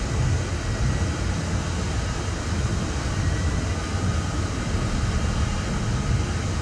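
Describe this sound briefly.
Steady rush of air past the cockpit of an ultralight sailplane in gliding flight, heavy and deep, with a faint high tone drifting in pitch now and then.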